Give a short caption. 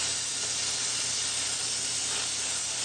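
Handheld plasma cutter cutting through steel plate: a loud, steady hiss with a low hum underneath. It starts just after the opening and breaks off briefly a few times as the torch stops and restarts.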